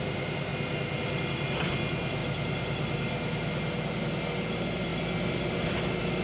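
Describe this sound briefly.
Inside a 2018 Ursus CitySmile 12LFD city bus: its Cummins ISB6.7 diesel engine and Voith automatic gearbox are running.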